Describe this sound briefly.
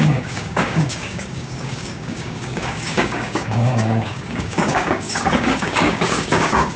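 Dogs play-fighting: short low growls a few times, with scuffling and clicking from paws on the floor.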